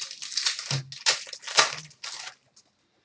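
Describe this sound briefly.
A trading-card box and its foil-wrapped pack being torn open by hand: repeated crinkling and ripping of wrapper and foil.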